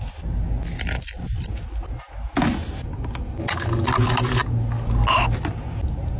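Gloved hands handling a fast-food meal: rustles, sharp clicks and scrapes of the paper box and food, with a straw stirred in a cup of soda making a brief squeak.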